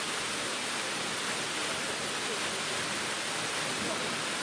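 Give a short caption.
Steady rush of water, loud and even.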